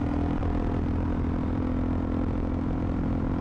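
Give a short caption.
Suzuki DR-Z400SM's single-cylinder four-stroke engine accelerating hard.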